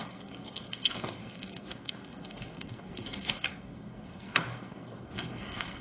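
Scissors snipping as excess paper is trimmed, with scattered paper rustles and crinkles from handling; one sharper click about four and a half seconds in.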